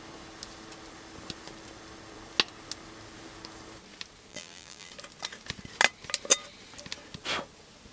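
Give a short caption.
Metal cookware clattering: a utensil knocking, tapping and scraping against a pot in scattered sharp clicks that come in clusters.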